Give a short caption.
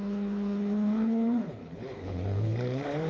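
Osella PA21 JRB race car's BMW engine heard onboard.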